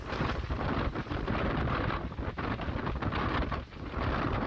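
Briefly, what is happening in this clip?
Gusty wind blowing across the microphone over rough water.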